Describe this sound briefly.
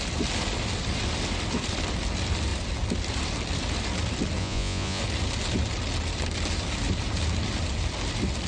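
Heavy rain pelting a car's windscreen and roof, heard from inside the moving car over a steady low road rumble.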